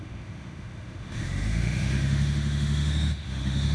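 Tank engine running, then revving hard about a second in as the tank drives up onto a car under load, with a high whine rising in pitch over the deep engine drone. There is a brief dip in the revving near the end.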